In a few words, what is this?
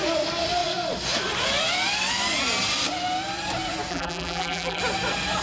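electric kart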